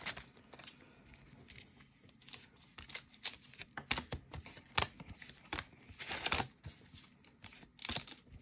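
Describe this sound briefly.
Handling of a freshly torn foil trading-card booster pack: the wrapper crinkles while the cards are slid out and flicked through one by one, making a string of irregular sharp clicks and swishes.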